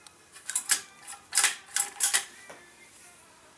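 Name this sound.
weed puller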